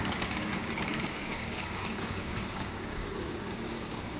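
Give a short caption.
HO scale model train running on the layout.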